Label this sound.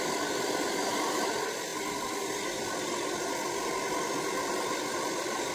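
hair dryer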